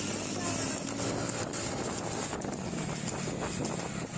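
Motorcycle engine running steadily at road speed, with heavy wind buffeting on the microphone.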